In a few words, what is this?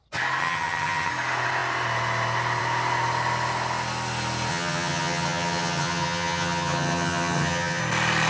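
jigsaw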